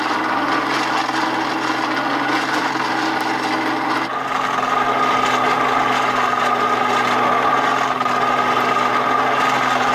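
Antique hand-cranked forge blower whirring steadily as it forces air into the coal fire. About halfway through, its pitch shifts and a higher whine comes in.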